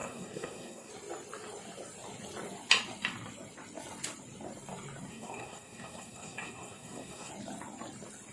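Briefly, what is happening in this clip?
A wooden spatula stirring thick coconut-milk rendang in a non-stick frying pan. Scattered clicks and scrapes of the spatula against the pan and a plate.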